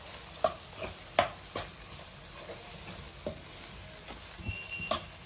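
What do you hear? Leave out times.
A steel spoon stirring soya chunks with onion and tomato in a non-stick wok, irregular scrapes and clinks against the pan over a low sizzle of frying.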